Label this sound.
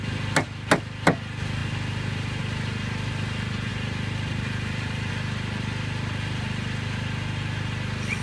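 hammer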